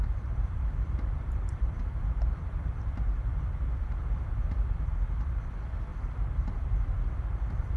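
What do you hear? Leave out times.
Steady low background rumble of room noise, with a few faint clicks.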